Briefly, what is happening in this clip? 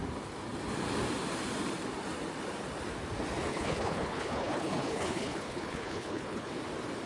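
Ocean surf breaking and washing over rocks along a rocky shore. It is a continuous rush that swells and eases with each wave.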